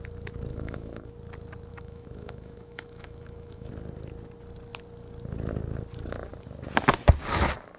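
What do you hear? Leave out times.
Kitten purring close to the microphone: a steady, pulsing low rumble.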